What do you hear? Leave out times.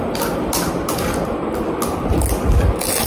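Crisp fried puri shells crackling and crunching in a string of irregular sharp crackles as they are cracked open with the fingers and chewed.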